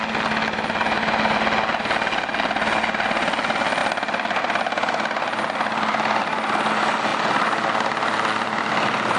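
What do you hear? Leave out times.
RAF Puma twin-turbine transport helicopter flying in low and close: a steady, loud rotor and turbine noise with a thin high turbine whine.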